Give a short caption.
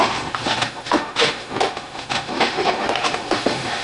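Hands handling a cardboard box and its paper insert: irregular rustles and light knocks over a steady low hum.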